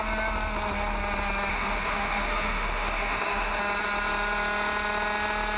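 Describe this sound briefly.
Racing kart engine running hard, recorded on board while lapping.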